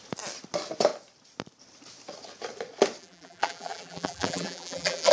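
Scattered light clicks and taps, with some clatter, from a clear plastic tub turned over a live crab on a tile floor. The taps grow busier and louder near the end.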